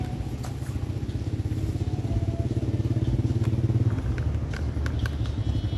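A vehicle engine running with a rapid low pulse, with a few light clicks and rattles over it; the low rumble grows louder near the end.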